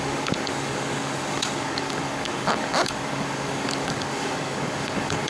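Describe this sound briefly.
Scattered light clicks and taps, a few sharp ones, over a faint steady hum.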